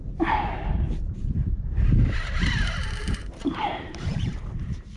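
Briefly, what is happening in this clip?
Irregular, breathy bursts of heavy breathing from an angler fighting a hooked fish, with rod and reel handling noise over a low rumble of wind on the microphone.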